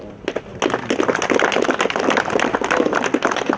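A group of people applauding, the dense clapping starting about a second in.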